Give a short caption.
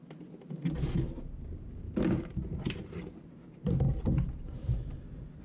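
Handling noises on a desk: a dry-erase board being lowered and slid into place, a paper sheet and test leads moved about. A string of knocks and rustles.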